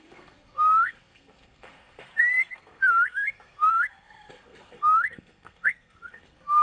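Common myna giving a series of loud, clear whistles, about nine of them, each held briefly and then sweeping upward at its end.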